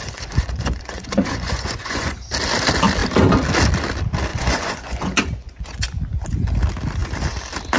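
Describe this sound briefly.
Clear plastic wrapping crinkling and rustling as it is cut with scissors and pulled off a new trolling motor, with a few sharp clicks from handling.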